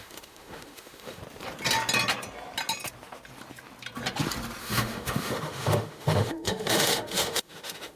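A metal tent stove and its stovepipe being handled and fitted together: irregular short bursts of metal clinking, scraping and rubbing. The sound stops abruptly near the end.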